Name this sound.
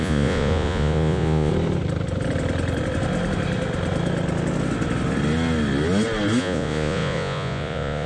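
engine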